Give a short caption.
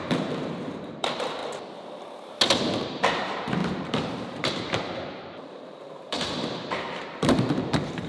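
Skateboard wheels rolling and scraping on a concrete skatepark floor and ledge, broken by repeated sharp clacks and thuds of the board hitting the ground.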